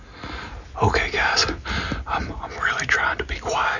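A man whispering excitedly, starting about a second in.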